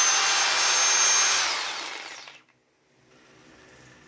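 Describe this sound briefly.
Bosch GBH 2-28 DFV rotary hammer's motor run in short bursts: a few quick trigger blips.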